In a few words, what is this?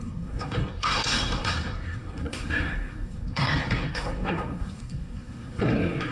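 metal clanks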